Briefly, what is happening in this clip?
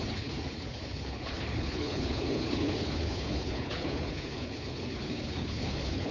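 Freight train of loaded coal wagons rolling past with a steady rushing noise and wheel clatter, as overhead nozzles spray water across the coal to keep the dust down.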